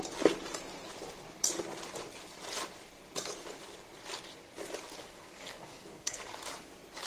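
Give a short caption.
Salad being tossed with a plastic salad server in a bowl: irregular clicks and knocks of the server against the bowl, mixed with the crisp rustle of lettuce and chopped vegetables.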